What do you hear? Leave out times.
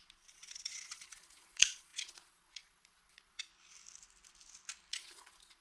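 Utility knife blade shaving curls and flakes off a dry bar of soap in repeated scraping strokes, with many short, sharp cracks as bits of soap break away.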